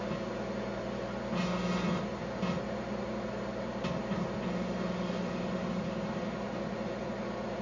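Microwave oven running with a steady hum while a halved grape inside arcs into plasma, the electrical discharge adding a louder 120 Hz buzz at moments. Near the end the oven shuts off and beeps twice.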